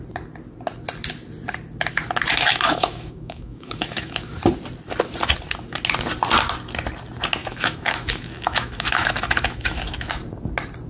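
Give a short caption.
Kinder Joy eggs being unwrapped by rubber-gloved hands: the wrappers crinkle and tear, and the thin plastic seal is peeled off an egg half. The sound comes as irregular crackles and sharp clicks.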